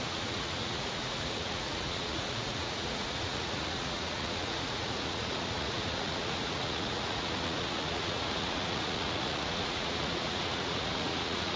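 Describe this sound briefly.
Steady, unbroken rush of water from a Japanese garden waterfall.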